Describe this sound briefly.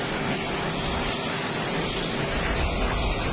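Jet aircraft noise.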